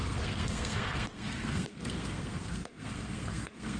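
A 10-inch firework shell climbing on its rising tail after launch. There is a hiss in the first second, then a few sharp cracks, over a steady low rumble.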